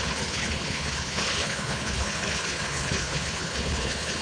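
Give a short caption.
Elegoo Centauri Carbon 3D printer printing, its fans and moving toolhead making a steady whir with an even hiss over a low hum.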